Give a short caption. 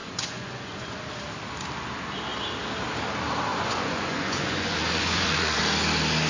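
Street traffic.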